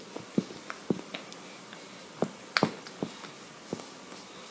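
A stylus tip tapping against a tablet's touchscreen while handwriting: a dozen or so light, irregular taps.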